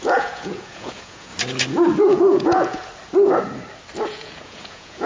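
Dog barking: single barks, then a quick run of about four barks about two seconds in, and the loudest bark just after.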